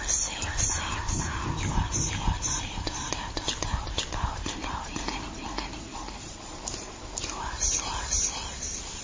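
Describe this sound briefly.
Close-miked ASMR mouth sounds.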